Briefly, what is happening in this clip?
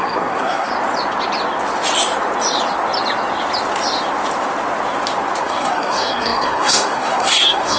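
Small songbirds chirping, many short high notes scattered throughout over a steady background hiss.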